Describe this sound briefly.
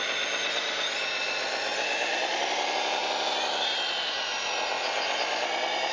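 Motor whine of a 1:14 scale RC construction model.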